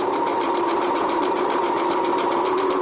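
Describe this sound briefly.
Brother CE8080PRW computerized sewing machine stitching a light-duty denim hem at a steady speed: a steady motor whine over a fast, even rhythm of needle strokes.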